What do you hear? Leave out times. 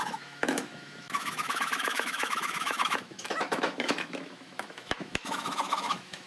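Hand saws cutting pine boards: fast back-and-forth strokes of a long handsaw through a clamped stack of boards.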